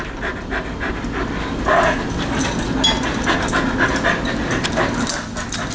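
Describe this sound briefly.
A Carolina Dog and a collie play-fighting, panting heavily as they mouth at each other, with a few sudden sharp sounds scattered through the scuffle.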